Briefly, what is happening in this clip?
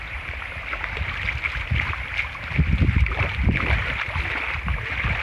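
Water pouring and splashing off a large square lift net as it is hauled up out of a pond.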